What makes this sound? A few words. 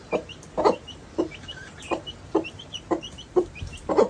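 chicken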